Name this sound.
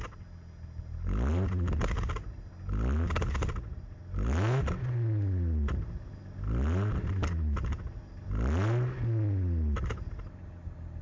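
car exhaust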